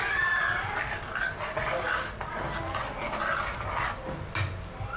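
Steel ladle stirring watery curry in a steel pot, with irregular sloshing and scraping. A single sharp metallic clink comes about four and a half seconds in.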